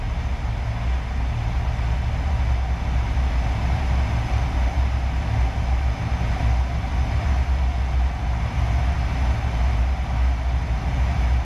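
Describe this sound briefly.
Single-engine light aircraft's engine and propeller running steadily in flight, a low drone mixed with rushing airflow over the outside-mounted microphone.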